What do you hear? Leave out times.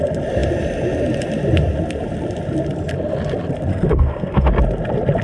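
Muffled underwater water noise, a low rumble with gurgling that swells and fades unevenly, picked up by a camera filming underwater.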